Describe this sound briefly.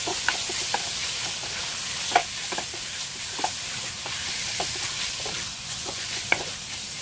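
Cubes of beef sizzling in hot olive oil in a stainless steel pot.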